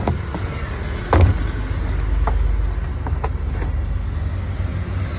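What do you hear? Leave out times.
Hands working the plastic roof-trim fittings in a car's headliner.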